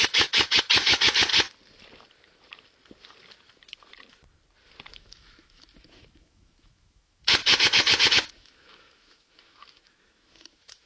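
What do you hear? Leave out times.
Airsoft electric M4 rifle firing two rapid full-auto bursts.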